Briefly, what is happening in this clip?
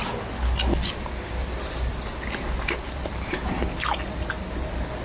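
A person biting into and chewing soft, ripe papaya flesh close to the microphone: faint, with many small wet clicks and smacks.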